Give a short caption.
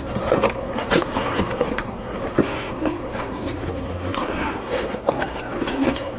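Cardboard box and bubble wrap being handled as a pump is unpacked: irregular crinkles, taps and knocks, a few of them sharper than the rest.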